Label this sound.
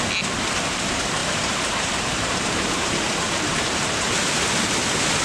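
rain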